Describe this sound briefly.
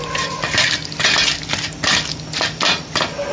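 Hand mixing food in steel bowls.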